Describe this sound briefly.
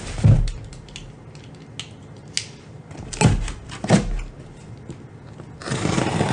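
Cardboard shipping case being opened by hand.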